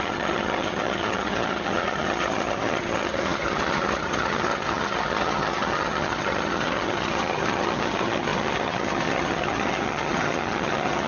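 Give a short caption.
KD 100 rice huller (selep padi) fitted with a bran sieve, running steadily while milling rice: a dense, even mechanical din with a constant hum beneath it.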